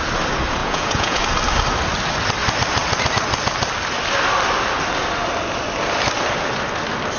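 Airsoft guns firing in rapid bursts of sharp clicking shots in a large indoor hall, with players' voices among them.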